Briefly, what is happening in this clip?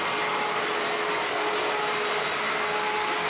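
Maytag WindTunnel bagless twin-chamber upright vacuum cleaner running steadily: a constant rush of air with a steady motor whine over it.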